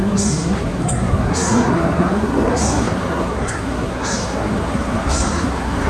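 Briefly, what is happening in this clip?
A hawk calling from a tree.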